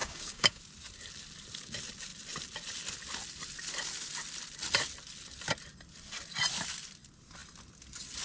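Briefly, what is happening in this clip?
Handling noises: clinks, knocks and rustling of objects being moved about.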